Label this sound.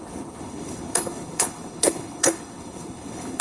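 brush sword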